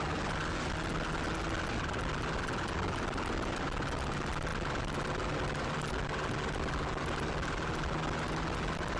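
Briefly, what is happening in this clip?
Motorcycle engine running steadily while riding through traffic, with wind rushing over the microphone.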